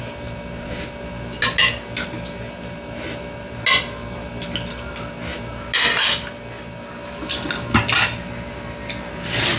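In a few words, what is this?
cutlery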